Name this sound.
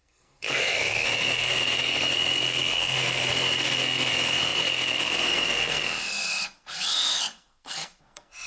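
power saw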